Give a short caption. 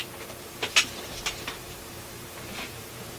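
Scattered light clicks and taps of hands handling test leads and clipping an alligator clip onto a small capacitor.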